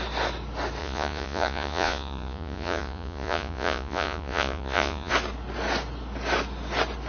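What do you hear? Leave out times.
Wire scrubber rubbed hard back and forth across denim jeans to fray and distress the fabric.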